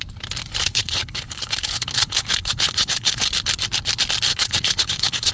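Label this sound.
clicking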